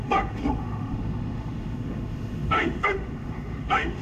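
Shouted drill commands given to a line of Marines with rifles: short, sharp two-part calls, one pair near the start and another about 2.5 seconds in, with a third starting at the very end, over the steady noise of a stadium crowd.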